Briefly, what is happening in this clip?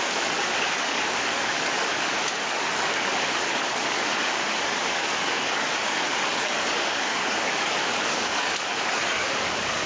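Tomato and vegetable masala bubbling and sizzling steadily in an iron pan over a wood fire: a dense, even hiss with scattered sharp crackles from the burning sticks.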